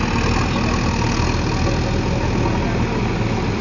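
JCB 3DX backhoe loader's four-cylinder diesel engine running steadily as the machine moves a full loader bucket of soil.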